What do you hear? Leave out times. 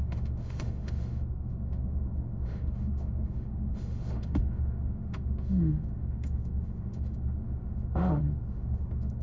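A person smoking a pre-roll in a parked car's cabin, over a steady low hum.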